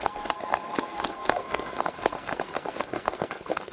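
A crowd clapping, many hands beating irregularly and without a pause. A steady high-pitched tone is held over the clapping for about the first three seconds.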